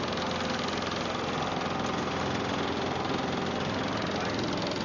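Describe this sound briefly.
A boat engine idling steadily.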